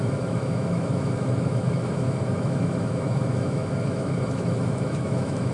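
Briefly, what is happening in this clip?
A steady low drone.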